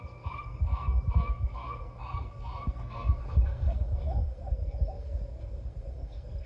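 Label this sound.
chirp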